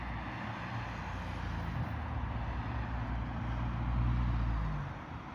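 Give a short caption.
Road traffic on a multi-lane city street: steady tyre and engine noise of cars passing below.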